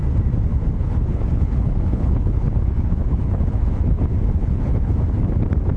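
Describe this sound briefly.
Steady low rush of wind buffeting the microphone, mixed with the road noise of a car travelling at highway speed.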